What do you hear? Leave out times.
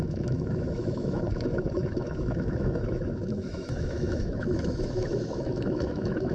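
Underwater recording: a steady muffled rumble of water.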